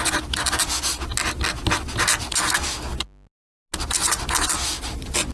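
Fountain pen nib scratching across paper in quick, faint cursive strokes as a signature is written. There is a short pause a little past halfway, and the writing stops shortly before the end.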